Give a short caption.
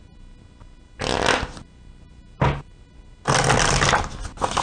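An oracle card deck being shuffled by hand in separate bursts of rustling and riffling.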